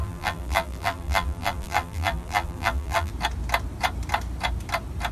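Clock ticking steadily and quickly, about three to four ticks a second, over a low steady hum.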